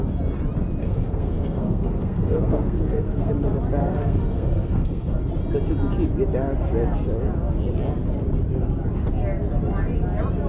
Concourse D, Georgia, USA - Waiting At The Gate
Waiting for a flight at gate D16 of the Hartsfield-Jackson Atlanta International Airport. You can hear all the typical airport sounds: lots of people walking back and forth, rolling suitcases, and various PA announcements from the surrounding gates.
This audio was captured with a special application that allows the user to disable all noise reduction and processing on the stock microphones of various android devices. The device used to capture the audio was a Moto G7 Play, and the resulting audio is surprisingly clear and lifelike. EQ was done in post to reduce some treble frequencies.